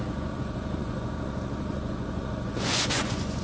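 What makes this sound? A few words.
car engine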